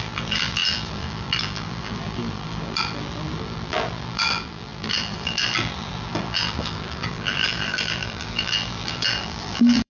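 Steel hand tools, wrenches and sockets, clinking and tapping irregularly against a bare aluminium engine while its cylinder head is being unbolted. Each knock is sharp and rings briefly.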